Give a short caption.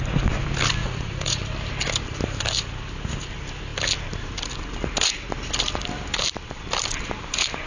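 Footsteps and rustling through garden plants and dry leaves: irregular sharp crackles and snaps.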